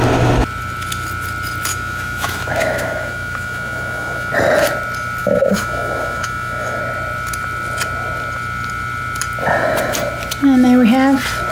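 Wet diamond glass saw running, cutting off suddenly about half a second in. Then quiet, small taps and clicks of cut glass pieces being handled on a workbench, over a faint steady tone, with a voice near the end.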